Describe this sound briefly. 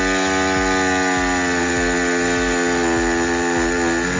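Small handheld electric saw running steadily as it cuts the plastic tabs off a truck's air box inlet. The motor pitch sags slightly as the blade works through the plastic.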